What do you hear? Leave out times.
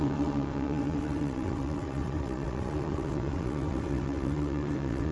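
Boat engines running steadily at cruising speed, heard from inside the enclosed helm.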